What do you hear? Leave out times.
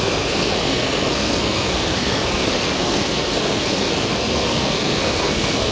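The Rhine Falls' whitewater rushing over the rocks in a loud, steady, unbroken wash of water noise.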